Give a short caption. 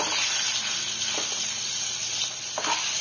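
Whole boiled eggs sizzling steadily as they fry in hot oil with turmeric in a metal pot, with scattered taps and scrapes of a metal spatula turning them.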